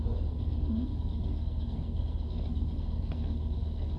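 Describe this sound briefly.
Potato chips crunched while being eaten: a few sharp crunches, over a loud steady low hum.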